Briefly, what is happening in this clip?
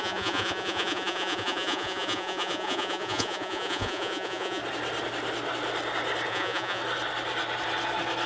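Model Norfolk & Western class J 4-8-4 steam locomotive running with its passenger train.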